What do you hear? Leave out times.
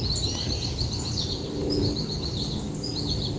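Songbirds chirping and trilling: many short, repeated high notes, several birds overlapping.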